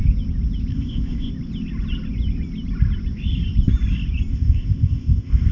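Many birds chirping and calling in quick, short notes over a steady low rumble.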